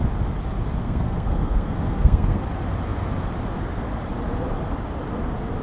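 A car driving slowly, heard from a camera mounted on the outside of the body: a steady low rumble of engine, tyres and wind on the microphone, a little louder in the first two seconds. A faint thin whine wavers near the end.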